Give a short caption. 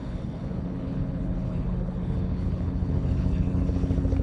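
A motor engine running steadily with a fast, even pulse, slowly growing louder.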